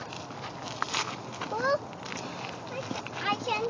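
Footsteps on a dry dirt trail, with a small child's wordless high-pitched vocal sounds: one rising call about two seconds in and a few more near the end.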